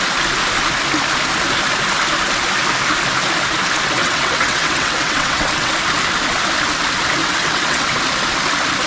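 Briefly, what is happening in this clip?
Small stream running through a narrow rock channel, water spilling over a low rock step: a steady, unbroken rush of water.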